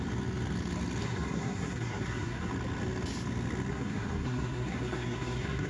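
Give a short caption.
Supercharged V8 dragster engine doing a burnout.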